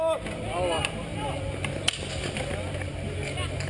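Outdoor street hockey game: a steady low rumble under a few brief voices, with one sharp knock about two seconds in.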